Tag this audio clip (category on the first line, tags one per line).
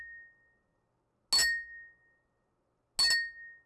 Sound effects > Objects / House appliances
Blue-brand
Blue-Snowball
ding
double
toast